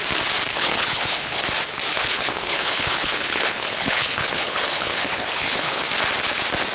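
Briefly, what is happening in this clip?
Homemade string of small category 1 firecrackers going off in rapid, continuous crackling pops.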